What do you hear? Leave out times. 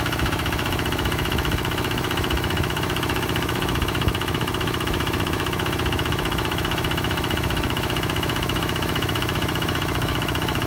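Kubota two-wheel walking tractor's single-cylinder diesel engine running steadily at an even speed while it pulls a trailer, heard up close from the trailer behind the handlebars.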